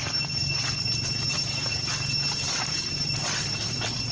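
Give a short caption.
Dry leaves crackling and rustling under a macaque's steps as it walks over leaf litter.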